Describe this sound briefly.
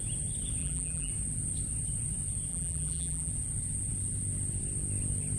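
Insects buzzing in a steady, high-pitched, unbroken drone, over a low rumble.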